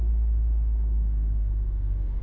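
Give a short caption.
Troller 4x4 being driven, heard from inside the cabin: a steady low engine and road drone whose pitch shifts a few times as the speed changes.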